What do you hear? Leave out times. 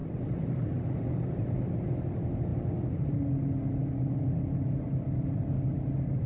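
Volkswagen Golf 8 GTI Clubsport's turbocharged 2.0-litre four-cylinder heard from inside the cabin at speed, over a steady rush of road and wind noise.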